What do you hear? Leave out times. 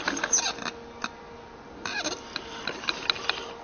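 Rope running over an improvised carved wooden pulley system as a log is hoisted.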